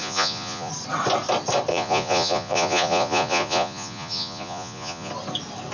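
A quick run of sharp clicks and knocks lasting about two and a half seconds, from about a second in, as a wooden baseball bat is set and clamped into a small CNC engraving machine. Quieter handling noise follows.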